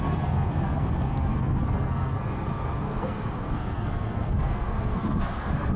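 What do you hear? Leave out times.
Street traffic: motor vehicles passing, with a steady low rumble.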